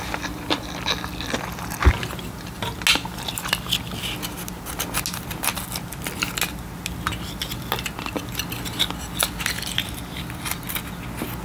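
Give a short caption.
Close-miked chewing of a mouthful of mussel in fish egg sauce: soft wet mouth clicks and smacks at irregular intervals.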